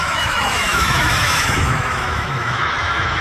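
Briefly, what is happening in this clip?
Radio-controlled model F-15 Eagle jet flying past.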